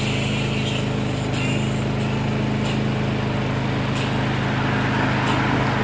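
Steady low mechanical hum of urban background noise, like a running engine or machinery, with a few faint clicks.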